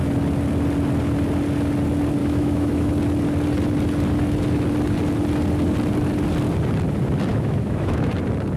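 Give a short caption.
Royal Enfield Hunter 350's single-cylinder engine running steadily at riding speed, mixed with loud wind rush on the microphone.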